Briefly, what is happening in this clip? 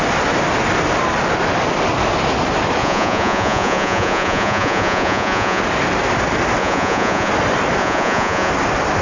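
Steady rush of wind and breaking sea surf, an even loud noise that hardly changes.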